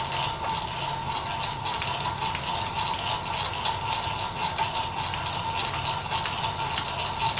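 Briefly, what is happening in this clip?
Hand-cranked Miller Falls No. 120 breast drill turned in high gear, boring a twist bit into 1/8-inch steel.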